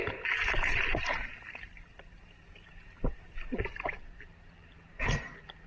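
Water splashing and sloshing against a waterproof action-camera housing as a diver breaks the surface, then a few short, dull knocks from handling.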